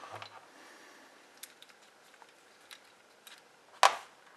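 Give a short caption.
Cordless drill/driver backing out the housing screws of a car's intake manifold flap actuator.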